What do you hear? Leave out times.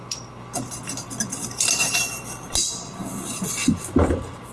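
Cordless drill spinning a cylinder hone inside a steel AeroVee engine cylinder, honing light surface rust off the wall to leave a crosshatch.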